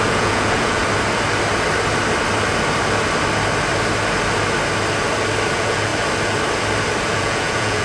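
Steady background noise: an even hiss with a low hum underneath, with no distinct events.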